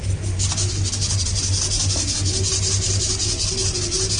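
Yogurt being whisked in a bowl: a fast, even run of scraping strokes, about ten a second, starting about half a second in.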